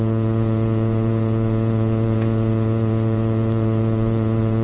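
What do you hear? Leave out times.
Steady electrical mains hum, a stack of even tones with a buzzy edge, with a few faint clicks.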